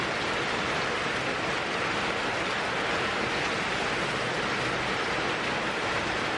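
Heavy rain pouring down: a loud, steady hiss of a downpour.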